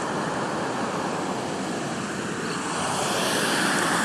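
Steady rushing noise of wind and rippling river water, growing a little louder about three seconds in.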